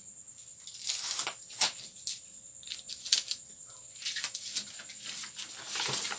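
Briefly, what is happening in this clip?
Large manila-paper chart being handled and unrolled: irregular paper rustling and crinkling, in several bursts.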